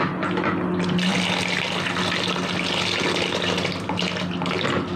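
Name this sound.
pouring water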